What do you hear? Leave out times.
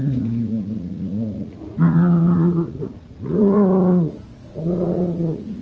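Puppies growling while they play-fight, a Rottweiler puppy and a mixed-breed puppy.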